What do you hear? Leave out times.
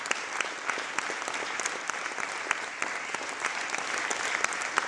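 An audience applauding.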